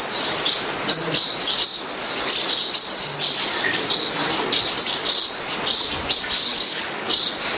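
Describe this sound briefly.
Birds chirping busily and continuously in rapid high calls, with scattered scrapes and clinks of hand tools.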